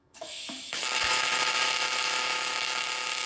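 TIG welding arc on aluminum, striking with a click about half a second in, then buzzing steadily with a hiss until just before the end.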